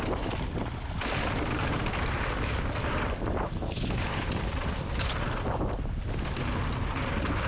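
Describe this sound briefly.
Wind buffeting a GoPro's microphone, with mountain-bike tyres rolling over loose gravel and dirt at speed. A steady, loud rush that dips briefly several times.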